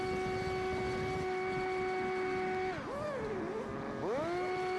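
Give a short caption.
A small engine running at high, steady revs with a clean whine.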